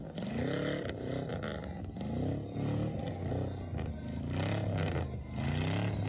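Off-road 4x4 SUV engine revving hard in repeated surges, rising and falling about once a second as it is driven over rough dirt under heavy throttle, with scattered clattering.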